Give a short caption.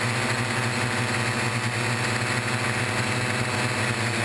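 The six brushless motors and propellers of a Y6 multirotor in flight, heard through a GoPro hardmounted to the frame's landing gear: a steady buzz with a layered whine that drifts slightly up and down in pitch.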